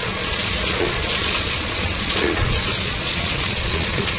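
Onions frying in hot oil in a pot, a steady sizzle.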